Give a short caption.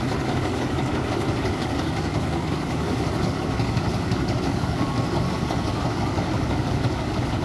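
Tractor-mounted maize harvester working a corn field: a John Deere tractor engine drives a Standard TSC-513 harvester's threshing machinery with a steady running hum.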